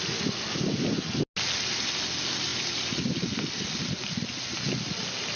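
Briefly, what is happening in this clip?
Prawns sizzling in hot oil on a large flat pan: a steady hiss with irregular crackle.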